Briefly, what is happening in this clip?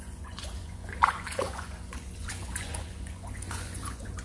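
Hooked fish splashing and sloshing at the water surface as it is played on the line: scattered small splashes and drips.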